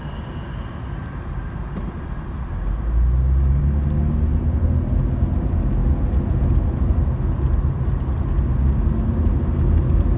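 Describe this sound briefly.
A car's engine and road noise.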